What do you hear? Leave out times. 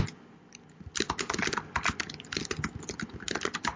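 Typing on a computer keyboard: quick, irregular runs of key clicks.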